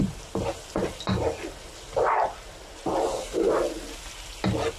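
Wooden spatula stirring and scraping minced chicken and onions frying in a non-stick pan: irregular scrapes and taps, a few longer swishes, over a light sizzle as the keema is fried through.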